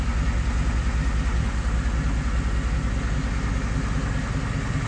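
Chevrolet Silverado pickup engine idling steadily, a deep, even exhaust rumble.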